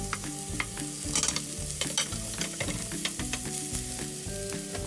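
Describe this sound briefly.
Food sizzling in a frying pan while it is stirred, with scattered sharp clinks and scrapes of a utensil against the pan.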